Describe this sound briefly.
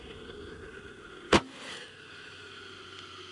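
A consumer firework shell blowing up inside a mortar rack in a deliberate destructive test.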